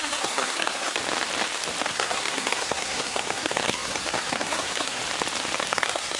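Heavy rain falling steadily on woodland foliage and leaf litter, a dense, even patter of countless drops.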